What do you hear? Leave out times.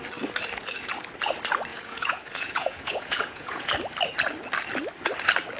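A hooked trairão (wolf fish) thrashing at the water's surface: a run of irregular splashes and sloshes with small water plinks, going on without a break.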